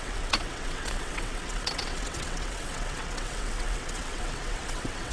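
Wild boar kebabs sizzling over hot charcoal: a steady spattering hiss of meat juices and fat dropping onto the coals, with a few sharp clicks as the metal skewers are turned.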